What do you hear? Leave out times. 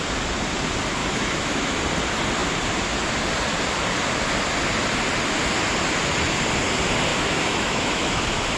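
Ocean surf washing onto a sandy beach: a steady rushing noise that swells and eases gently.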